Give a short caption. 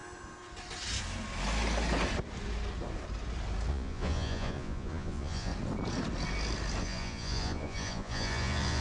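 Propane-powered Toyota forklift running and driving with a load, its engine a low, steady rumble.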